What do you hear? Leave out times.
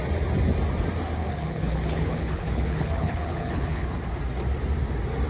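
Heavy diesel dump-truck engines running steadily with a continuous low drone.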